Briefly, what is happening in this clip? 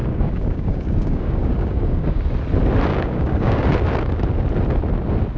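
Wind buffeting the microphone of a helmet-mounted action camera on a mountain bike descending a dirt trail at speed. It makes a loud, continuous roar, with the bike's tyres and frame rumbling and rattling over the ground in irregular knocks.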